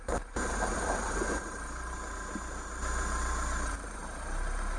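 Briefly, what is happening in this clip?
Iseki TA375F compact tractor's diesel engine running as the tractor is driven and turned, its level rising and falling several times, with a couple of brief sharp knocks in between.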